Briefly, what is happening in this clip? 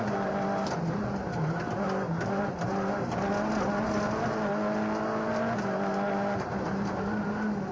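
Rally car engine heard onboard, pulling hard at high revs along a stage.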